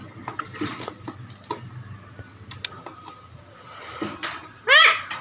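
Rose-ringed parakeet in a wire cage: scattered faint clicks and taps on the cage, then one short pitched call that rises and falls, about four and a half seconds in.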